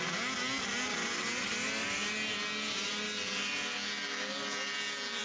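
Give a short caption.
Several snowmobile engines running at high revs as the sleds race past.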